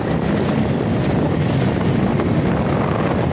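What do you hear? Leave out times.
Motorcycle riding along a road: engine running under wind rushing over the microphone.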